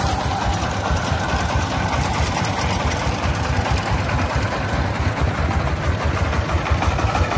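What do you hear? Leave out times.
A small engine running steadily with a fast, even knocking beat: a mini tractor driving.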